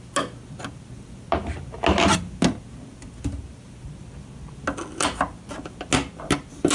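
Irregular sharp clicks and knocks of a long T15 Torx screwdriver and hands on the plastic case of a Macintosh Plus as its back screws are taken out. About a dozen clicks, bunched about two seconds in, with the loudest near the end.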